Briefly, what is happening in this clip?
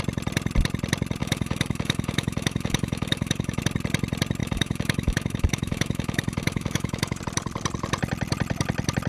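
1920s Jacobsen hit-and-miss engine, a small air-cooled single-cylinder, running steadily and firing in a rapid, even rhythm.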